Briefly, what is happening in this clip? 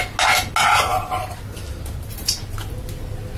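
Spoons clinking and scraping against a metal pan and plates as curried fish is dished out.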